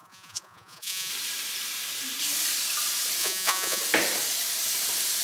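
Tap water running into a sink, starting about a second in and getting louder a moment later, with a couple of sharp clinks from a pan and dishes being handled in a plastic washing-up tub.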